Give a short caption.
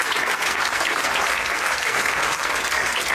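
Audience applauding.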